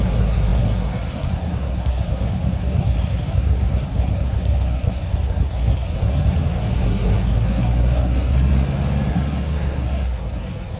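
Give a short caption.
Air-cooled VW flat-four engine on a test stand, running through a stainless Vintage Speed Superflow exhaust (155-233-052SF) with twin tailpipes.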